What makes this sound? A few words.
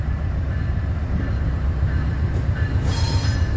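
diesel locomotive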